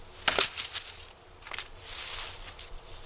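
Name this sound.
hand saw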